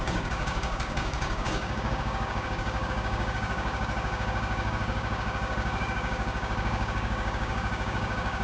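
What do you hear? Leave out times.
Frontier bandsaw sawmill's engine running steadily at idle.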